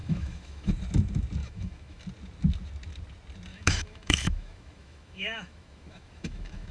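Foil-faced windshield sunshade being handled and pressed into place against the inside of a jet's cockpit windscreen: irregular rustling and knocks, with two loud crackling rustles about halfway through. A brief voice sound about five seconds in.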